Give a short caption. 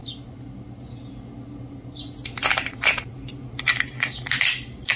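Small 3D-printed plastic AA battery pack handled in the fingers.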